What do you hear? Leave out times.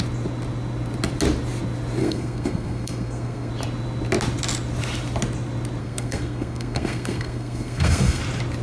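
Plastic LEGO bricks and tiles of a puzzle box clicking and clacking as they are pushed and slid by hand.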